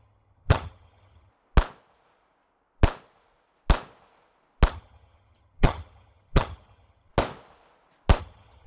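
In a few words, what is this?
pistol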